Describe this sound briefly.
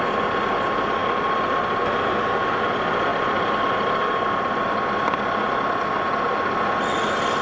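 Lodge and Shipley engine lathe running under a turning cut on brass stock, the tool taking the diameter down: a steady machine din with a constant whine.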